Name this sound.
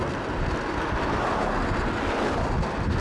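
wind noise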